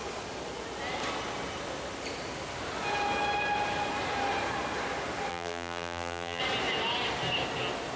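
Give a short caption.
Busy indoor badminton hall ambience: a steady murmur of background voices from the crowd and neighbouring courts.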